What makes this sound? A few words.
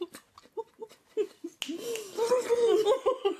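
laughter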